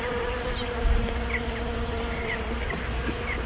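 Honey bees buzzing faintly around fruit-tree blossom, a steady low hum.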